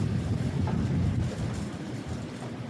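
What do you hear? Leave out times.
Background noise of a covered market aisle.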